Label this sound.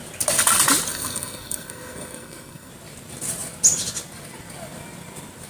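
water splash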